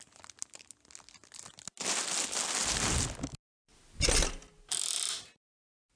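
Clear plastic cling film around a sandwich crinkling and crackling in small clicks, then a longer, louder rustle as it is handled about one and a half seconds in. Two short, sharper crinkling bursts come near the end.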